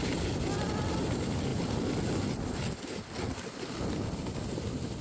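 Sled sliding fast down packed snow, a loud steady scraping rush mixed with wind buffeting the microphone, easing a little about three seconds in as the run slows.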